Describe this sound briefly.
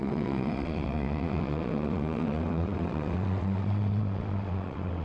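Road traffic with a vehicle engine running.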